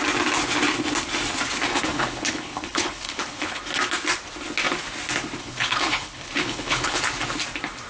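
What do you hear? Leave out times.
Sand poured and shaken from a plastic zip bag into a glass tank: irregular ticks and rustles of grains and crinkling plastic.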